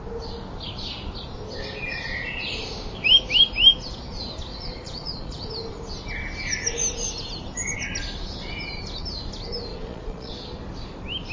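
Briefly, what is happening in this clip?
Sparrows chirping busily and continuously.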